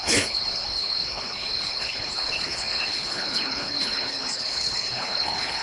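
Steady high-pitched chirring of crickets and other insects, with a few faint bird chirps. A single sharp knock about half a second in.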